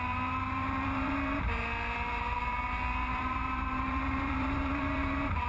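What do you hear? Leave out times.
Onboard sound of an Aussie Racing Car's Yamaha 1300 cc four-cylinder motorcycle engine at full throttle. It climbs through the gears.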